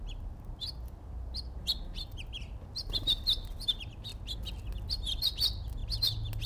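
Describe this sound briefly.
Sparrows and house finches chirping repeatedly.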